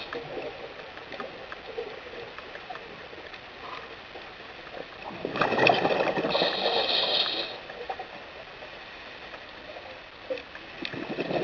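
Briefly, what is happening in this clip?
Scuba diver breathing through a regulator underwater.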